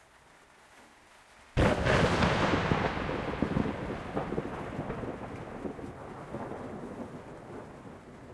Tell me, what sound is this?
Huge Thunderclap
A thunderclap that struck perhaps only 100 metres away. It is sudden and loud with many reverberant rumbles occurring afterwards. There is some rain noise on a tin roof throughout the recording.
This sound has a few problems. It was just too cool of a sound to throw away, so I fixed it up as best I could.
Someone near me screamed during the first second of the thunder. I tried to reduce the scream as much as possible without decreasing the sound quality, but it can still be heard if you listen closely.
There was also a bit of clipping, but I fixed that with Audacity's repair tool.
Recorded 17/09/2019 with a H4n Pro onboard stereo mics
Edited in Audacity 21/01/2021 and 16/06/2021